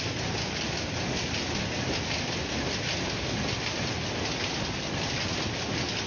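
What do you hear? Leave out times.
Power looms running in a weaving shed: a loud, dense, steady clatter of many rapid strokes that never pauses.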